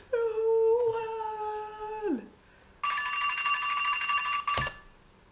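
A woman's drawn-out vocal sound, held for about two seconds and sliding down in pitch at the end. A second later a timer alarm rings for about two seconds to mark the end of the one-minute round, stopping with a click.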